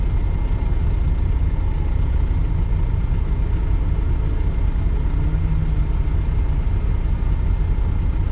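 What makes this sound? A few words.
car engine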